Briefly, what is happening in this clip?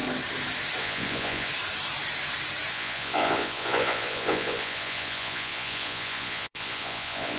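Red chili spice sauce sizzling in a metal wok, with a steady hiss throughout.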